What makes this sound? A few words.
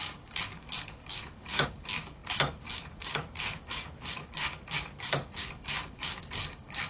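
ratchet wrench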